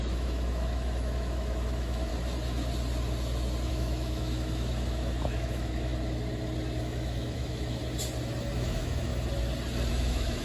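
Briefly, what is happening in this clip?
Heavy diesel truck engines running in street traffic.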